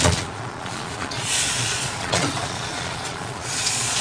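Plastic bucket knocked over and dragged on the kennel floor: a knock near the start, then two spells of scraping, one in the middle and one near the end.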